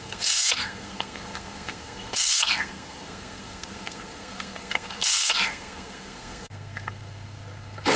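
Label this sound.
cat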